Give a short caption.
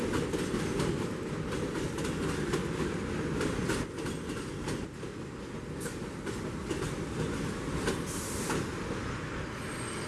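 A Bombardier R62A subway train pulls into an elevated station. Its steel wheels run over the track with repeated clicking at the rail joints and brief faint wheel squeal.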